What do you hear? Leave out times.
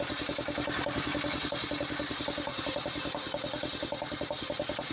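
Engine-driven circular saw of a mobile sawmill cutting sengon (albasia) timber into rafters: the engine runs steadily with a fast regular pulse, and the hissing cutting noise rises and falls as wood is fed through the blade.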